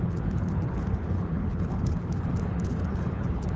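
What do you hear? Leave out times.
Cabin noise of a 2005 Peugeot 206 1.4 HDi (8-valve common-rail turbo diesel) at a steady cruise: an even low drone of engine and road noise that holds level throughout.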